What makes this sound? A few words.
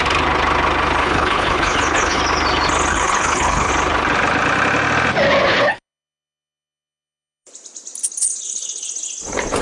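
electric motor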